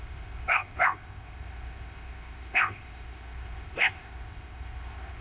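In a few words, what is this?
dog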